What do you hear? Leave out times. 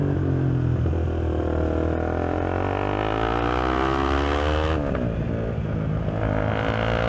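KTM Duke 390's single-cylinder engine through an aftermarket BlackWidow exhaust, heard from the rider's helmet.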